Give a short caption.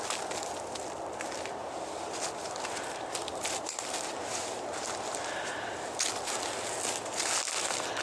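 Footsteps crunching in snow with brush and clothing rustle, in irregular clusters of sharp crunches and pauses between.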